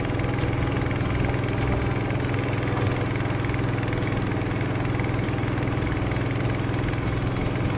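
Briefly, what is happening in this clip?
Small fishing boat's engine running at a steady speed as the boat travels, an even, unchanging drone.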